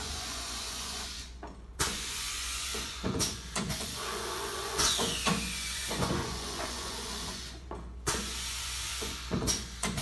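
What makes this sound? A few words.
screen printer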